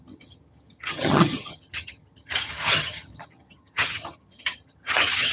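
Thin metallic foil paper crinkling and rustling as it is handled and folded, in four separate bursts.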